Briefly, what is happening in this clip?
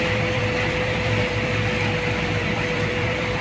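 Crop thresher running steadily, its machinery giving a constant even hum with a whirring haze over it and no change in pace.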